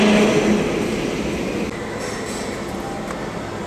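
Isuzu 3AD1 three-cylinder diesel engine running, loudest in the first second and then settling to a steady level.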